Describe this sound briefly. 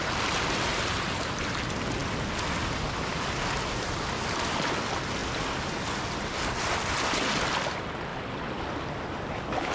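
Ocean surf on a sandy beach: waves breaking offshore and shallow foamy water washing in and swirling around a rock.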